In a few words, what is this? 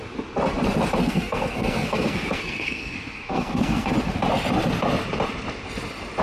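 train coaches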